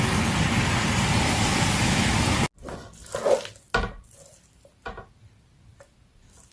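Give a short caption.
Minced meat and onions sizzling steadily in a hot frying pan while a wooden spoon stirs them.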